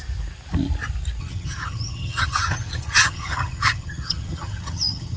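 Outdoor ambience: a steady low wind rumble on the microphone, a handful of sharp clicks or crunches in the middle, and a few brief high chirps.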